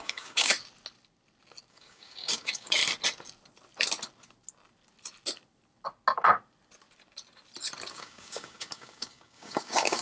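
Scissors cutting open a paper padded mailer, then the envelope being pressed and handled, giving short bursts of paper crinkling and rustling, with one louder crackle about six and a half seconds in.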